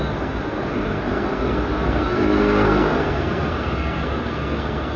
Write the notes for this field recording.
Bangbae 5th Deconstruction Zone, Cricket, 방배5주택재건축지역, 낮 귀뚜라미